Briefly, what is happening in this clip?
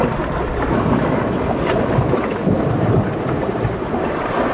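Sea waves washing against the shore rocks, with wind buffeting the microphone in a low rumble.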